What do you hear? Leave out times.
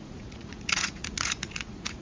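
Plastic 3x3 Rubik's cube being twisted by hand.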